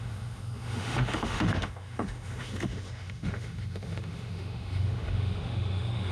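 Steady low mechanical hum, like a motor running, with a short run of scrapes and knocks between about a half and three seconds in.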